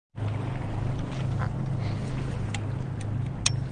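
A boat's electric trolling motor running with a steady low hum, over water and wind noise, with a couple of sharp clicks near the end.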